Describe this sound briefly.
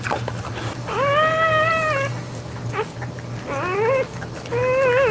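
A dog's high-pitched whining cries during whelping.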